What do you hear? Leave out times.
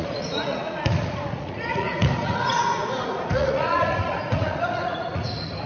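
Basketball bouncing on a hardwood court in a large, echoing sports hall, mixed with players and coaches calling out.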